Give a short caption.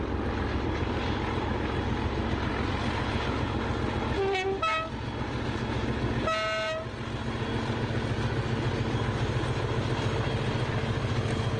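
Class 37 diesel locomotive's English Electric V12 engine working hard under load, growing steadily louder as it comes closer.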